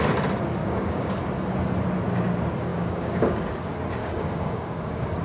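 Tram running, heard from inside the passenger car: a steady low rumble and hum, with a couple of short clunks just after the start and about three seconds in.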